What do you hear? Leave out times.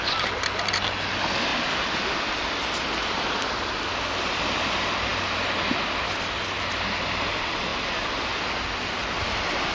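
Steady rushing wash of bay surf and wind along the shoreline.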